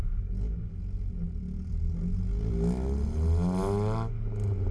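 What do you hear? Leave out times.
VW Golf Mk1 engine through a Magnaflow stainless exhaust while driving, revving up and dropping back several times as it goes through the gears.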